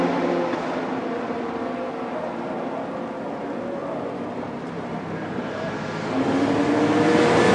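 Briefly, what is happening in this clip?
Racing car engines at high revs passing by one after another, each engine note sliding up and down in pitch as the cars go past.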